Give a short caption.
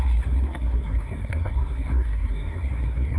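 Motorboat running on the water: a steady low engine rumble mixed with the rush of water and wind on the microphone.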